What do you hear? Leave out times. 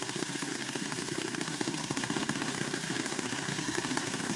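Saito FA-56 four-stroke glow engine of a radio-controlled Piper Cub running steadily on the ground, propeller spinning, with an even rapid firing beat.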